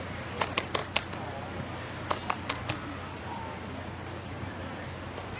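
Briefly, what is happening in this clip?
Outdoor ambience with a short rustle of noise.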